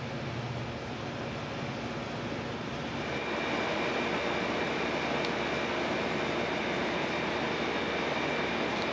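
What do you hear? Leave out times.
A machine running steadily with a low hum.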